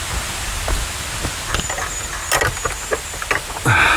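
Footsteps on a stony path, then a single sharp knock and a short squeak near the end as a wooden gate with a metal latch is handled.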